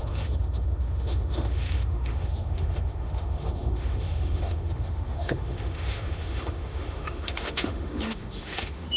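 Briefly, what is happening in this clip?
A cat licking at a squeeze tube of Churu, with scattered faint wet clicks.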